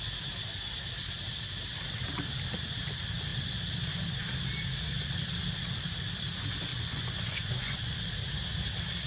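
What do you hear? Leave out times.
Steady, high-pitched insect drone with a steady low rumble underneath and a few faint ticks.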